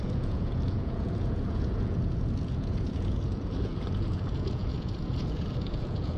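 Steady rushing, rumbling noise with light crackling throughout.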